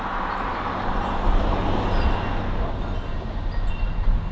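Gusty wind buffeting the microphone ahead of a tropical storm: a rushing noise over a low rumble that rises and falls with the gusts, getting stronger about a second in.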